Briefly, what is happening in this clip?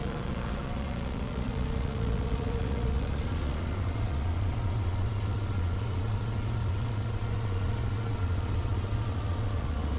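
Heavy diesel engine of construction machinery running steadily at a constant speed, an even low drone.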